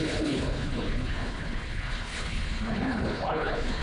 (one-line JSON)
{"title": "大鵬新城, North Dist., Hsinchu City - In the community hall", "date": "2017-10-19 14:45:00", "description": "In the community hall, Many elderly people chatting, Young from all over China, Various languages and accents, Binaural recordings, Sony PCM D100+ Soundman OKM II", "latitude": "24.80", "longitude": "120.95", "altitude": "19", "timezone": "Asia/Taipei"}